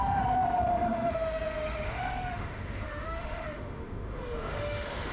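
Vortex 250 miniquad's freshly fitted brushless motors and propellers whining, several pitches rising and falling with the throttle; the sound dips in level a little past the middle.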